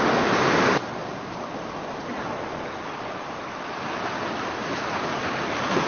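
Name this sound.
ocean waves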